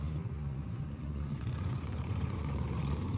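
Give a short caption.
A group of motorcycles riding past on the road, their engines running with a steady, deep, pulsing note.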